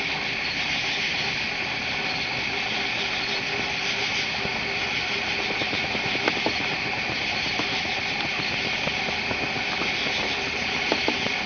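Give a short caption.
Night insect chorus: crickets trilling steadily.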